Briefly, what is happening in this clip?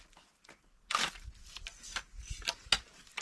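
Metal shovel and hoe blades digging into stony soil: irregular scrapes and chops, with stones clinking against the steel.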